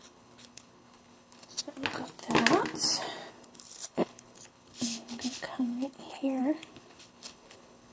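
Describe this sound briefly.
Paper and washi tape being handled on a cutting mat: a few light clicks.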